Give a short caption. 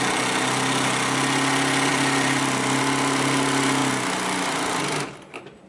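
9518 heavy-duty walking-foot zigzag industrial sewing machine running at speed, stitching a zigzag seam through heavy cloth.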